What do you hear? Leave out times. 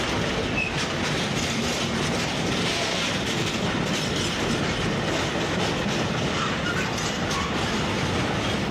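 Intermodal freight train passing: flat wagons loaded with tank containers and shipping containers rolling by, their wheels running over the rails with a steady, continuous rumble.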